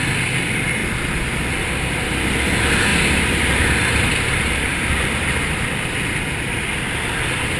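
Steady riding noise from a motor scooter on the move: wind buffeting the camera microphone over the running engine and tyres. It swells a little a few seconds in.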